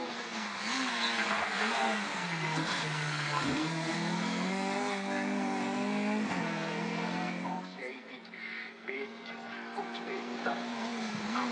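Race-prepared Renault Clio's four-cylinder engine at full load, its revs dropping as it brakes for a hairpin, then climbing hard with a sharp gear change, before fading as the car pulls away. Near the end a second Clio's engine is heard approaching.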